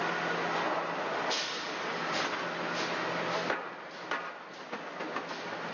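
Kobelco 350 hydraulic excavator's diesel engine running steadily, with sharp knocks and clanks from the grapple handling demolition rubble; the loudest knocks come just over halfway through and near the end, and the engine noise drops a little after the first of them.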